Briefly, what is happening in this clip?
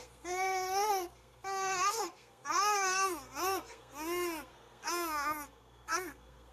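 Baby babbling: a string of short, high-pitched vocal sounds, each arching up and down in pitch, with brief gaps between them.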